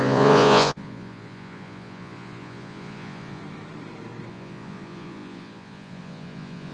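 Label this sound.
car engine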